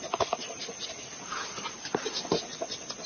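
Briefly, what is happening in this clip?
Steady high-pitched drone of insects in the forest, with scattered sharp clicks and knocks.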